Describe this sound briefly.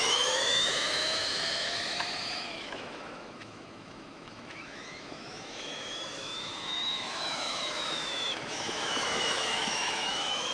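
Electric RC drift car's HPI Firebolt 15T 540 brushed motor and drivetrain whining under throttle.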